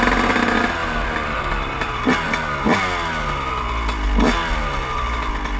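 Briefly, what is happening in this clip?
Yamaha YZ125 two-stroke dirt bike engine under way at low speed, blipped with short sharp throttle bursts that each fall away in a long dropping slide, about a dozen times.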